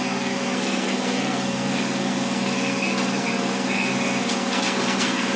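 A small motor humming steadily, with a few sharp clicks near the end.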